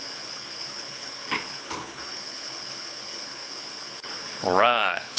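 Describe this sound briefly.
Pneumatic soft-plastic injection machine running a shot: a steady hum with a thin high whine and a few light clicks and knocks as the injector cylinders draw hot liquid plastic and press it into the mold.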